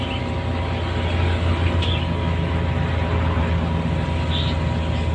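Aquarium pump humming steadily: a low, even drone with faint steady tones above it.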